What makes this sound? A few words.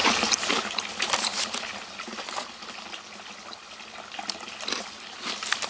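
snack packaging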